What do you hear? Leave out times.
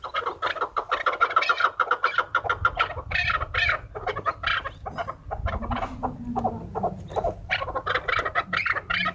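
Caged chukar partridges calling: runs of rapid, repeated clucking chuk notes.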